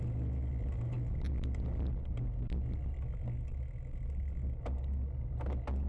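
Heavy wind buffeting on the microphone of a camera carried on a cyclocross bike at speed over a dirt course, with the bike rattling and clicking sharply over bumps several times.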